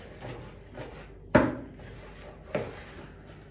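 Smooth yeast dough for pide being kneaded and pressed into a mixing bowl in the last kneading before it is left to rise. It gives a few dull thumps, the loudest about one and a half seconds in.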